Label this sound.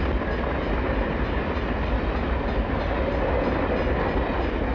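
train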